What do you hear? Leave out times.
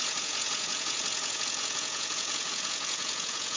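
Ford 7.3-litre Power Stroke V8 turbodiesel idling steadily, heard close up with the hood open.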